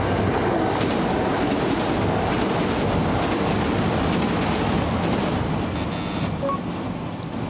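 A Kintetsu Minami-Osaka Line electric train passing close by on a railway bridge, its wheels clattering over the rails in a loud, steady rush that eases slightly near the end. A brief high-pitched sound comes through about five and a half seconds in.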